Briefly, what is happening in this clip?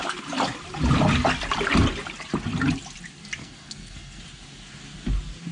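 Water splashing and sloshing in a plastic tub, in uneven bursts.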